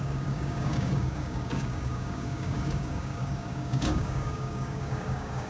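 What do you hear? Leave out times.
Insulation blowing machine running steadily, with a low hum and air and loose-fill insulation rushing out of the hose. A few faint clicks come through.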